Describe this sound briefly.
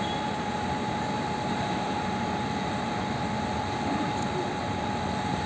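WAP-5 electric locomotive running with a steady hum and a constant high whine from its machinery.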